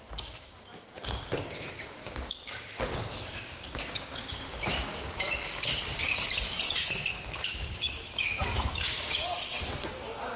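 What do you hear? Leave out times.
Handballs bouncing and thudding on a wooden sports-hall court, with players' footsteps and short calls during a fast training drill.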